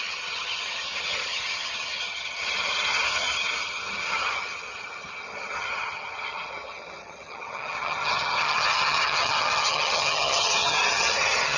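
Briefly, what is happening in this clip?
Pickup truck driving through deep snow: its engine runs under load while the tyres churn and plough the snow, in loud swishing surges.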